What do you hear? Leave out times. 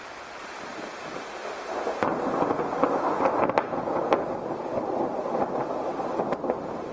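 Thunderstorm.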